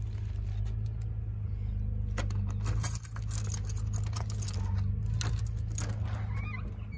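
A bunch of keys jangling in short bursts, over a steady low hum. The hum fades near the end.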